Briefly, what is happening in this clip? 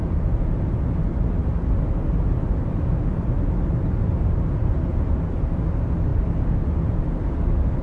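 Car driving at motorway speed, heard from inside the cabin: a steady low rumble of tyre and road noise with wind, unchanging throughout.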